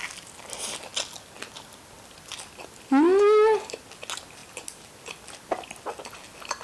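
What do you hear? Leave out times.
Close-miked biting and chewing of Chicago deep-dish pizza with a crisp crust, with many small crunches.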